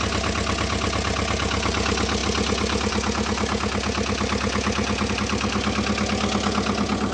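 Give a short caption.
Lombardini LDA 672 air-cooled two-cylinder diesel in a Valpadana 330 tractor, idling steadily as it warms up after a cold start in frost.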